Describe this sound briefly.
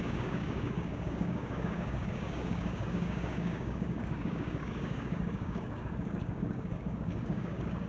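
Steady low drone of a passing general cargo and gravel carrier ship, under wind on the microphone and washing water.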